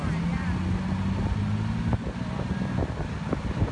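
Low rumble of a slow-moving vehicle heard from its open top deck, with wind buffeting the microphone and a steady low hum through the first two seconds or so.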